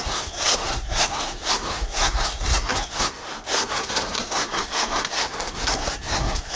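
Crosscut saw cutting through a large downed log, the blade drawn back and forth in quick, even strokes, each one a rasp through the wood.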